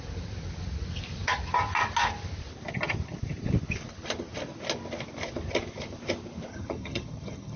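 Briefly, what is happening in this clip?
Metal clicking and rattling of an old Smith-Corona typewriter's carriage mechanism being handled during teardown.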